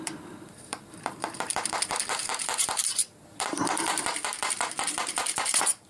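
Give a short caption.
Rapid light metal-on-metal tapping.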